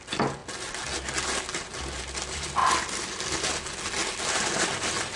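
Paper or plastic packaging crinkling and rustling as it is handled, with two sharp knocks, the first right at the start and the second about half a second in.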